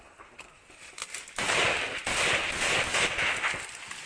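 Small-arms gunfire: a few scattered sharp shots, then from about one and a half seconds in a dense, loud stretch of rapid fire.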